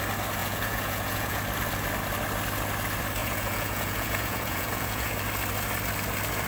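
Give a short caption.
Mitsubishi diesel engine of a river sand-suction dredge running steadily at constant speed, under the rush of sand-and-water slurry gushing from the discharge pipe.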